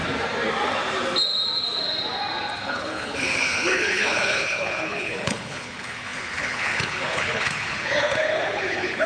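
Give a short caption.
Indoor basketball game: a ball bouncing on the hardwood court amid voices echoing through the gym.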